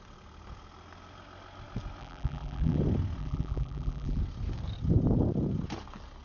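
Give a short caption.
Engine of a 4x4 camper van running slowly at low revs while it crawls over stony ground.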